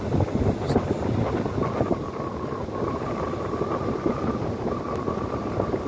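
A car driving on a wet, bumpy back road: steady road and tyre noise. A thin, steady high whine joins in about one and a half seconds in.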